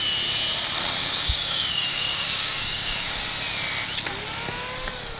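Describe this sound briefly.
Corded angle grinder cutting a shopping cart's steel frame. Its motor whine holds steady.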